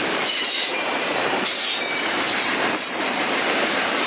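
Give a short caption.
A long train rolling past close by at speed: a steady, loud rushing clatter of steel wheels on the rails, with brief dips and clacks as the cars go by.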